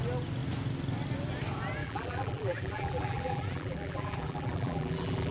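Street market ambience: several people talking in the background over a steady low hum of motor traffic, with a few sharp clicks.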